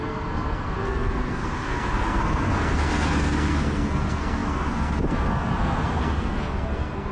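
Road traffic noise, with a vehicle passing close by and swelling loudest about halfway through.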